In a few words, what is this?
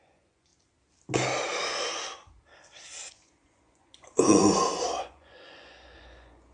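breathing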